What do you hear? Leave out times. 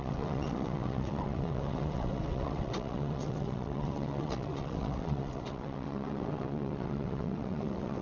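M151 MUTT jeep's four-cylinder engine running steadily as it drives over a rough dirt trail, with wind on the microphone and scattered clicks and knocks.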